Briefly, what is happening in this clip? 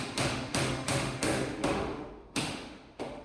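Hammer blows at the top of a door frame being fitted.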